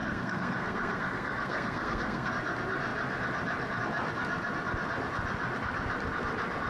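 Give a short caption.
Model freight train cars rolling past on the layout's track: a steady metallic whirr and rattle of the small wheels over the rails.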